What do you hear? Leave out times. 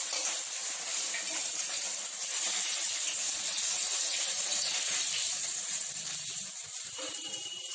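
Hot oil sizzling in a steel kadai as fried lotte (Bombay duck) fish pieces come out of the pan.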